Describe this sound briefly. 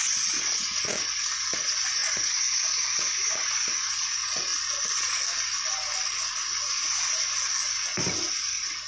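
Vegetables sizzling in hot oil in a metal wok while a wooden spatula stirs and tosses them, with frequent short clicks and scrapes of the spatula against the pan.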